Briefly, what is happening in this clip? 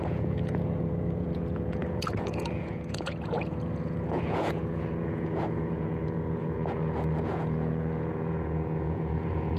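Small boat motor running steadily with an even hum, with occasional knocks and clicks from handling on board.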